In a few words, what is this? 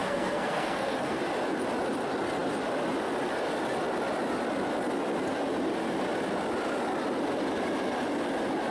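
freight train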